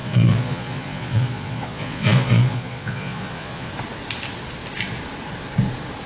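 A kitchen knife cuts through an orange slice and knocks on a wooden cutting board, with a few separate knocks, the strongest under half a second in and about two seconds in. Small crisp wet ticks follow around the middle as the cut orange slice and its peel are bent apart by hand.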